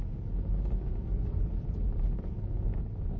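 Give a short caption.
Inside a moving car's cabin: a steady low rumble of engine and road noise, heavy in the bass, with a few faint clicks.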